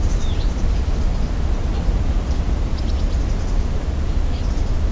Grass Lake Sanctuary - Barn Swallows
Barn swallows flying in and out of the barns lower level, where their nests are.
MI, USA, 18 July 2010